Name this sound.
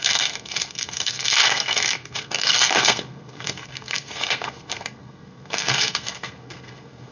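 card pack wrapper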